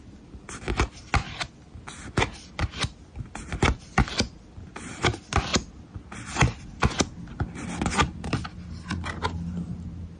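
Pokémon trading cards being flipped through one at a time by hand, each card slid off the front of the stack with a light papery click, irregularly, about one or two a second.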